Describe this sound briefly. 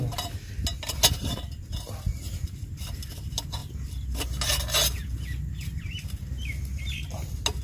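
Scattered light metallic taps and clicks from handling and working a slotted steel tube-well filter pipe at its welded joint, over a steady low rumble.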